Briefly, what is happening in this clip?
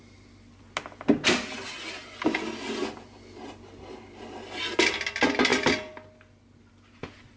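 Air fryer basket drawer being pulled out of a Power XL air fryer: a click.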